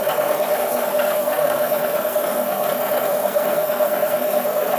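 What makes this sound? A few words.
milling machine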